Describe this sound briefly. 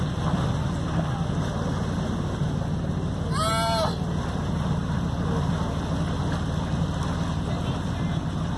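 Steady low rumble of the tall ship Lady Washington's engine with its propeller churning the water as it manoeuvres slowly.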